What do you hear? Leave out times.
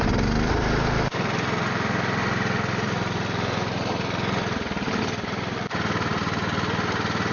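Riding lawn mower engine running, cut together from separate clips.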